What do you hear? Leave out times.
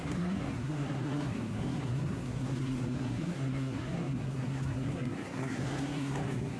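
Electric motor of a ProBoat Recoil 26 radio-controlled boat running steadily as the boat skims and jumps over choppy waves, with waves washing and wind on the microphone.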